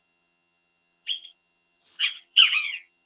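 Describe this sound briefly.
Great kiskadee calling.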